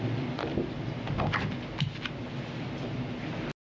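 Papers rustling and being handled at a podium microphone, with a few sharp clicks, the loudest about halfway through. The sound cuts off suddenly near the end.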